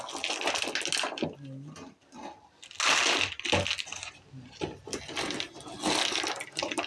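Dried maize kernels rattling against hard plastic as they are scooped with a toy loader bucket and poured into a plastic toy dump truck bed. The clatter comes in several bursts of rapid clicks, the loudest a little over two and a half seconds in and again about five and a half seconds in.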